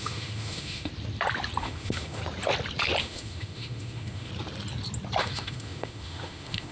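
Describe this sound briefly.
Footsteps wading through a flooded rice paddy: a handful of irregular splashes and sloshes in shallow water and mud. One sharp click.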